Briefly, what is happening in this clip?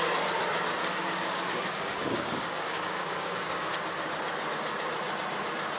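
A large farm tractor's diesel engine running steadily, just after being started.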